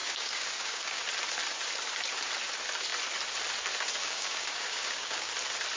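Steady rain-like hiss sprinkled with small light ticks.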